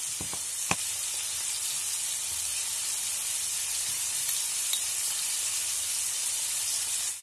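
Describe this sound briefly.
Diced onion and bell peppers sizzling steadily in olive oil in a frying pan.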